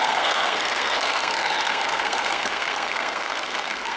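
Large audience applauding, with a few voices calling out over it; the applause dies away gradually.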